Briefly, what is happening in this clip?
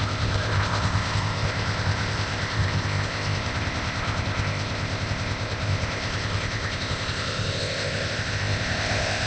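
2017 Hyundai Tucson's direct-injection four-cylinder gasoline engine running steadily at idle under the open hood.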